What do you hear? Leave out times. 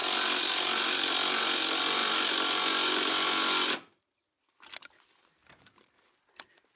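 Cordless power driver with a socket winding a caravan corner steady.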